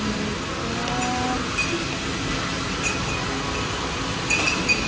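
Supermarket background noise: a steady low rumble with a few faint light clicks and clinks, most of them about four and a half seconds in.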